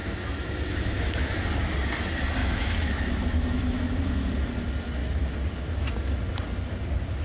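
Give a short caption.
A long sliding gate rolling along its ground track, a steady low rumble with a few light clicks.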